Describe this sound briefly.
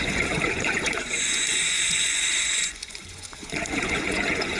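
Scuba diver breathing through a regulator underwater: a hissing inhale.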